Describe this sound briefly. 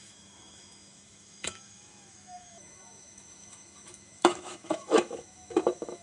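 Steel kitchen utensils clattering and clinking.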